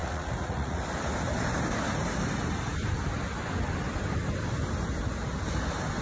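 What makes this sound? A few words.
ocean waves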